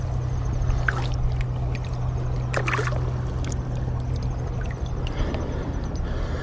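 Shallow creek water lapping and trickling around an angler's waders as he stands in the stream, with a couple of brief splashes, over a steady low rumble.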